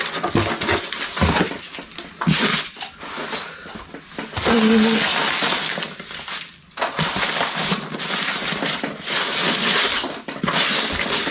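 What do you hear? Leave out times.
Polystyrene packing peanuts rustling and clattering as they are scooped by hand out of a cardboard box and dumped, coming in irregular bursts with short pauses.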